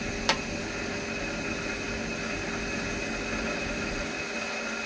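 Steady machine whir with a faint constant hum through it, and a single sharp click about half a second in.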